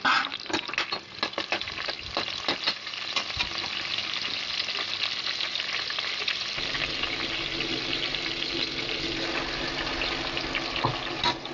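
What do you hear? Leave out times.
Whole spices (cinnamon sticks, star anise, bay leaves) crackling in hot oil in a pressure cooker, the scattered pops building into a steady sizzle.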